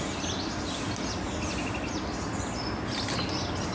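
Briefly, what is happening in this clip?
Many small birds chirping.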